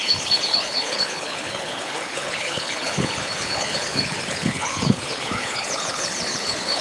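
Outdoor ambience with birds calling: a thin steady high tone, a short run of quick falling chirps about five and a half seconds in, and a few soft low thumps in the middle.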